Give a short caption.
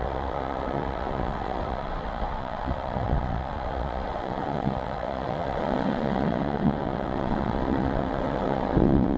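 Water and a rider's body rushing down a fibreglass bowl-and-tube water slide: a continuous rumbling rush of sliding and flowing water, with irregular thumps and splashes as the body knocks against the slide walls.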